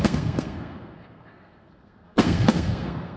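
Large firecrackers (Polenböller) going off: two loud bursts about two and a half seconds apart. Each burst is a sharp bang with a second report close behind it, then echoes that fade out over a second or so.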